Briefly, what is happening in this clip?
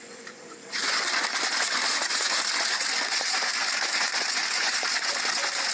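Plastic shaker bottle with water and amino drink powder: a few light clicks as the lid is pressed shut.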